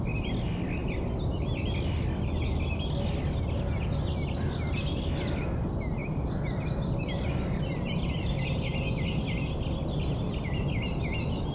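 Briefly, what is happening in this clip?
A dense chorus of many birds chirping and trilling at once over a steady low rumble of background noise, with one short held whistle late on.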